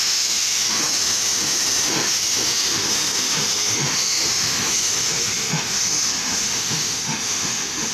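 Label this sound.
steam locomotive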